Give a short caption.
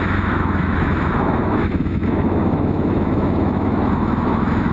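Yamaha Ténéré motorcycle being ridden along a gravel track: the engine runs steadily under the rumble of wind buffeting a helmet-mounted microphone.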